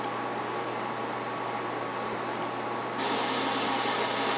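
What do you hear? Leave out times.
Steady hiss of room tone and recording noise with a faint low hum.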